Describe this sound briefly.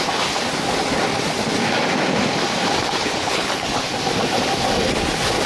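Snowboard sliding over packed snow: a continuous rough scraping rush, with wind buffeting the microphone.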